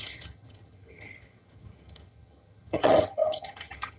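A spatula scooping thick curry out of a non-stick wok onto a plate: faint wet squishing and scattered small clicks, with one louder knock about three seconds in.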